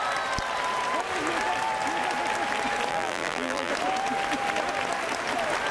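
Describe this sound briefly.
A large crowd of spectators applauding and cheering after a sumo bout, with voices calling out over the clapping.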